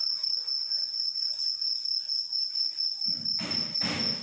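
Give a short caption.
A steady, shrill insect trill, like a cricket's, runs throughout.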